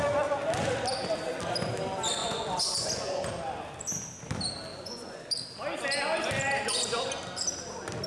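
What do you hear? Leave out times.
Basketball bouncing on a hardwood gym floor during play, with players' voices calling out in a large, echoing sports hall.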